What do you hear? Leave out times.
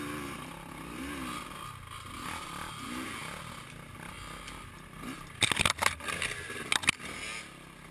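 Off-road vehicle engine running and revving up and down while riding a trail.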